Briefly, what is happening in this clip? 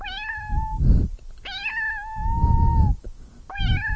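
Domestic cat meowing repeatedly.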